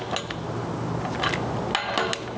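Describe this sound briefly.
Ratchet of a torque wrench clicking in short, quick runs as the brake-disc bolts are snugged down, over a low steady hum.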